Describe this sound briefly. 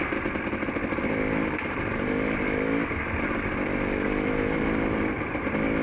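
Dirt bike engine under way, revving up in repeated climbs that drop back and rise again as it accelerates through the gears.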